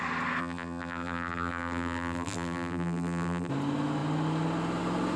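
Chevrolet Silverado's 4.8-litre V8 pulling the truck away from a stop in an ordinary-throttle acceleration, heard inside the cab. The engine note climbs steadily in pitch as the automatic transmission holds the gear, with a single light click in the middle.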